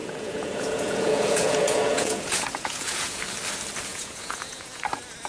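A steady buzz that stops about two seconds in, then rustling of leaves and twigs with scattered sharp clicks and crackles as people move through the undergrowth.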